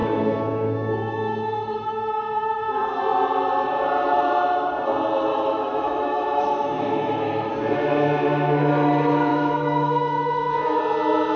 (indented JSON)
{
  "title": "clervaux, church, mass",
  "date": "2011-07-12 22:53:00",
  "description": "The church organ and choir at the Mother Gods Procession day.\nClervaux, Kirche, Messe\nDie Kirchenorgel und der Chor bei der Muttergottesprozession. Aufgenommen von Pierre Obertin im Mai 2011.\nClervaux, église, messe\nL’orgue de l’église et la chorale le jour de la procession de la Vierge. Enregistré par Pierre Obertin en mai 2011.\nProject - Klangraum Our - topographic field recordings, sound objects and social ambiences",
  "latitude": "50.06",
  "longitude": "6.03",
  "altitude": "358",
  "timezone": "Europe/Luxembourg"
}